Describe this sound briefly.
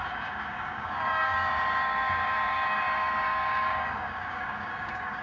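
HO-scale diesel locomotive's Tsunami2 sound decoder sounding its air horn through the model's small speaker: one long blast.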